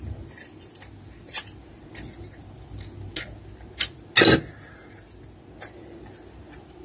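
Pliers squeezing and folding over the corners of a thin tin-can offcut: scattered small metallic clicks, with one much louder sharp click a little after halfway.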